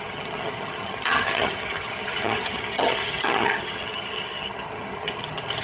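Metal spoon knocking against a stainless steel kadhai while stirring rice, five or so sharp clinks between about one and three and a half seconds in.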